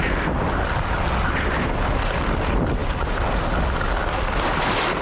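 Wind buffeting the camera microphone with a low rumble, over the steady hiss and scrape of skis sliding across snow, which swells about four and a half seconds in.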